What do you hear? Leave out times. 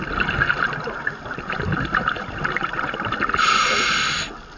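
Scuba diver's regulator breathing underwater.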